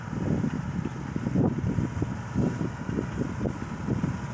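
1976 New Holland 1530 combine harvester running while it harvests, its engine and threshing machinery making a continuous hum with irregular low thuds several times a second.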